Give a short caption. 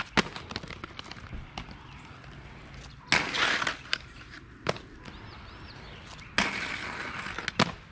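Aggressive inline skates rolling over rough concrete and grinding a crunchy concrete park ledge.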